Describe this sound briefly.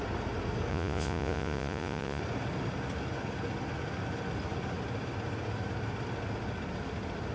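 Isuzu Erga Mio bus's inline-six diesel engine heard from inside the cabin.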